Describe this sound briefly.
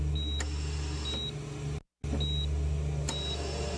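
Film soundtrack.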